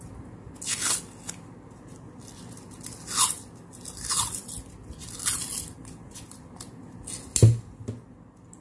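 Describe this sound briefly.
Handling noises from a homemade coil-winding jig and its enamelled copper-wire coil: scattered clicks and scrapes.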